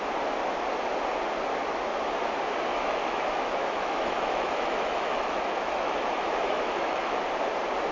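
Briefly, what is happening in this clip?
Steady, loud rush of white water from a mountain torrent pouring across a rocky road, one continuous even noise with no breaks.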